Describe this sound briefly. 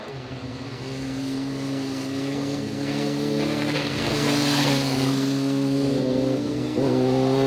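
Sport motorcycles accelerating through hairpin bends one after another, engine pitch climbing with each gear and stepping at the shifts.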